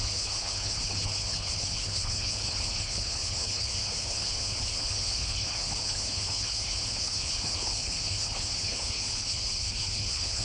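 Steady, high-pitched chorus of cicadas in the pine trees, with faint lapping of water on the rocky shore and distant voices underneath.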